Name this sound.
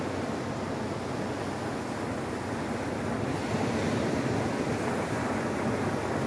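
ocean waves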